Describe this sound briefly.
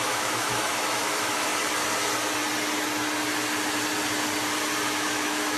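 A hair dryer blowing steadily: an even rushing hiss over a steady motor hum.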